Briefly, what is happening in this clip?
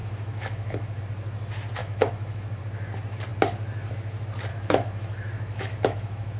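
Hands kneading a stiff flour dough in a plastic bowl: irregular soft knocks as the dough is pressed and pushed against the bowl.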